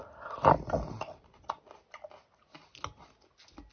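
A man biting a forkful of salad with a cherry tomato, with one loud, rough mouth noise about half a second in, followed by a few faint chewing clicks.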